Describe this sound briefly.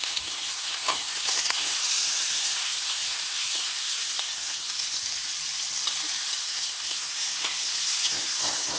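Beef, cauliflower and carrot sizzling in hot oil in a metal wok as a slotted metal spatula stirs and scrapes them, with a steady frying hiss and occasional sharp clicks of the spatula against the wok.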